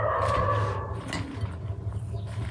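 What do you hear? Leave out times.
A metal spoon tossing a chopped salad in a glass bowl: sharp clinks of spoon on glass.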